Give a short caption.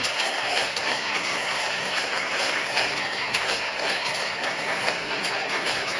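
Model train rolling past on layout track: a steady rolling hiss with rapid clicking of the small wheels over the rail joints.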